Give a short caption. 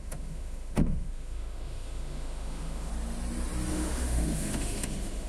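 Car's driver door being shut: a few light clicks.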